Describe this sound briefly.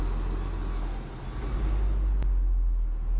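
Isuzu Giga FVZ self-loader truck's diesel engine running steadily.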